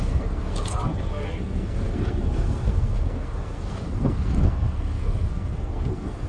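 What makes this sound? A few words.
wind and water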